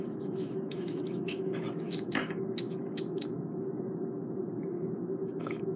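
Metal spoon and whisk clinking against a stainless steel mixing bowl in a series of short, sharp clinks, the loudest about two and a half seconds in, over a steady low hum.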